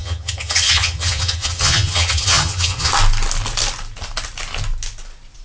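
Foil trading-card booster wrapper crinkling as it is opened and the cards are pulled out, a dense crackle that dies down about four and a half seconds in.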